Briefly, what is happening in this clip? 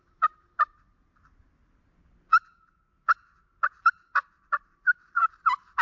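A bird's calls: a few single short, sharp calls.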